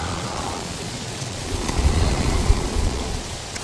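Light rain falling in woodland, a soft, even hiss, with a low rumble swelling about halfway through.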